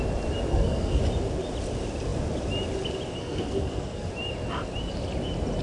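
Outdoor wind rumbling on the microphone, with a thin high note from an animal coming and going in short broken stretches above it.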